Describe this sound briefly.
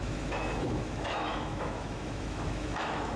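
Hammer blows on the steel joint where a Ferris wheel spoke meets its galvanised mount.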